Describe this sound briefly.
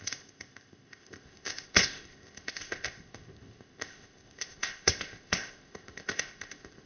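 Thin wax candle burning tilted over a bowl of water, with molten wax dripping into the water.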